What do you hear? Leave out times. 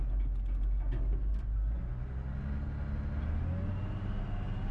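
Wheel loader's diesel engine running, heard from inside its cab.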